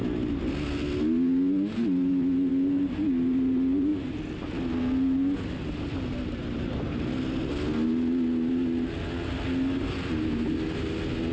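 A motor vehicle's engine running under way, its pitch rising and dropping several times as the throttle is opened and eased off.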